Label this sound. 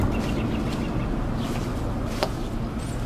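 birds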